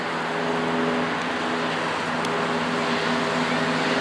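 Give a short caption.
Audi quattro rally car's turbocharged five-cylinder engine approaching under steady throttle, its note holding steady and creeping slightly higher in pitch as it grows gradually louder.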